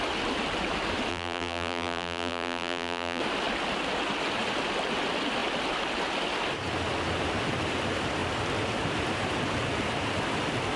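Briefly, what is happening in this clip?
Fast woodland stream rushing and splashing over rocks and small cascades, a steady full rush of water that shifts slightly in tone a few times.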